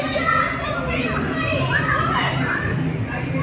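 Children's voices chattering and calling out, high and overlapping, over a steady low hum.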